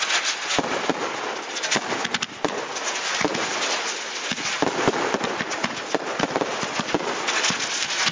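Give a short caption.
Fireworks going off in a continuous volley: dense crackling and popping of aerial bursts.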